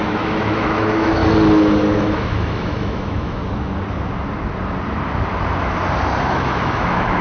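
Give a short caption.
Cars in a Ferrari parade driving past on a road.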